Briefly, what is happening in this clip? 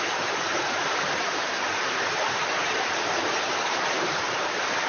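Heavy typhoon rain pouring down in a steady, dense hiss.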